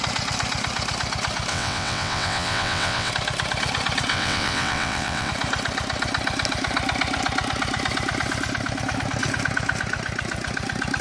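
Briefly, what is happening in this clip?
Two-wheeled hand tractor's Dongfeng single-cylinder diesel engine running steadily with rapid, even firing beats.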